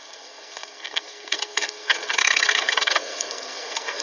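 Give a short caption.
Scattered clicks and clinks of hand tools from a tyre plug kit being handled while a flat car tyre is plugged.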